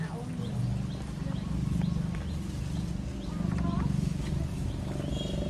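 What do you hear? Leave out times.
Outdoor ambience: an unintelligible murmur of voices runs underneath.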